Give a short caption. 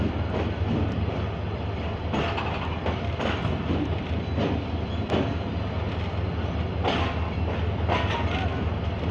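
Passenger coach rolling slowly through a station, heard at its open door.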